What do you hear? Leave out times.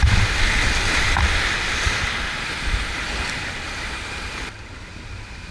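Rushing whitewater of a steep rocky creek run in a kayak, the rush swelling and fading through the rapids.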